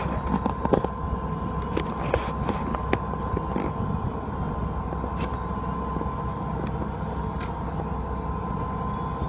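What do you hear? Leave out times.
Fishing boat's engine running steadily, a low rumble with a constant hum, under wind and water noise. Scattered light clicks and knocks sound throughout.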